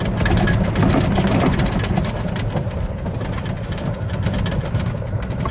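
Golf cart driving across a grassy field: a steady low rumble from the cart and its tyres, with frequent small knocks and rattles.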